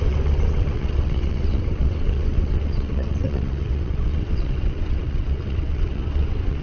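Vintage tractor engines running, a steady low rumble, as one tractor drives past close by and another approaches.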